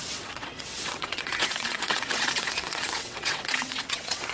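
Dog chewing a hard round biscuit: rapid, irregular crunching and cracking.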